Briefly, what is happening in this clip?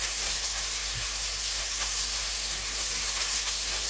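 Chicken and vegetable mince frying in a non-stick pan: a faint, steady sizzle.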